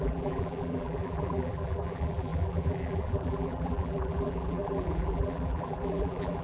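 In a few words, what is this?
rumble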